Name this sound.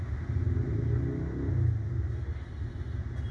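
air conditioner compressor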